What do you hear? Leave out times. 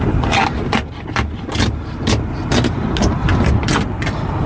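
Spiny lobster shell cracking and snapping as gloved hands twist and split it open: a run of sharp, irregular clicks over steady low background noise.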